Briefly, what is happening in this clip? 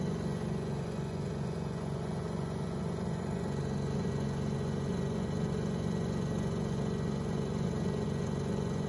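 Toy washing machine on its final spin.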